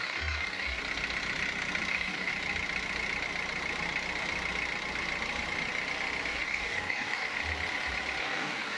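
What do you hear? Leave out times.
Stationary diesel engine running a sawmill band saw: steady engine clatter under a high whine that drifts slightly in pitch.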